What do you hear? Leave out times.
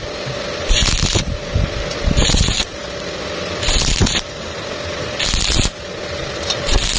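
Stick (shielded metal arc) welding a thin square tube to galvanized square tube with a stitch technique.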